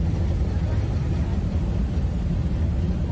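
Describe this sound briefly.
Steady low rumble of a passenger ferry under way: engine drone mixed with rushing water and wind.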